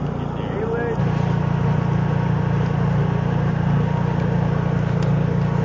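Portable generator running with a steady engine hum, which gets louder about a second in.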